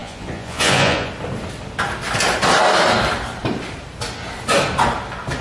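Knocks and clatter from handling objects off-camera: one sharp, loud knock about half a second in, a longer clattering rustle a second later, then a few lighter knocks.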